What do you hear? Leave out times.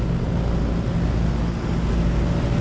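Radial engines of a 1929 Ford Tri-Motor droning steadily in cruise flight, heard from inside the cabin: a low, even hum under a rushing hiss.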